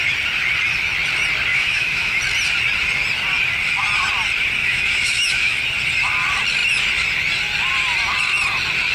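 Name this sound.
waterfowl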